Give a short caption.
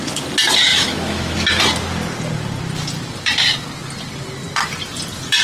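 Sago palm weevil larvae deep-frying in oil in a metal wok: a steady sizzle, with frequent sharp scrapes and clinks as a metal spatula and a wire strainer stir and scoop against the wok.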